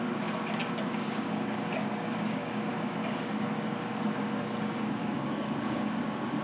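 Homemade welded-steel rocket heater burning wood with a good draft: a steady low rumble with a faint hum and a few light crackles early on. The stove is drawing well but not burning hot, which the builder puts down to its uninsulated burn chamber.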